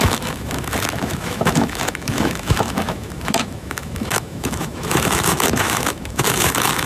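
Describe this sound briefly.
Plastic Schleich toy figure and toy fence gate being handled by hand.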